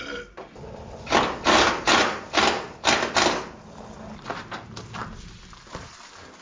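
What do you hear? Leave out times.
Irregular clunks, knocks and scraping of sheet metal as a replacement hood is handled and fitted onto a Chevy K5 Blazer.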